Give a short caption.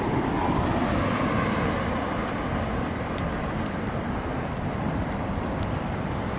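Road traffic beside a moving bicycle: steady road noise.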